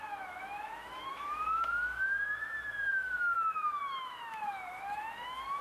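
Fire engine siren wailing, its pitch rising and falling slowly, one full sweep about every four seconds.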